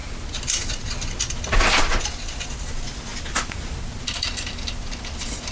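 A few light metallic clicks and one brief scraping rustle as small metal parts are handled: tappet adjusters being fitted loosely to a 1951 Vincent Rapide engine.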